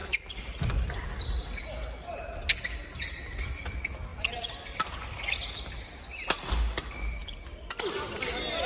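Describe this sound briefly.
Badminton doubles rally.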